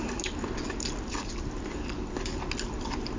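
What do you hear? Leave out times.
Close-up eating sounds of stewed-beef noodle soup being slurped and chewed: wet mouth noises and lip smacks coming as many irregular clicks.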